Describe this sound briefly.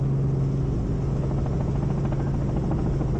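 Helicopter in flight, its engine and rotors running steadily with a constant low hum.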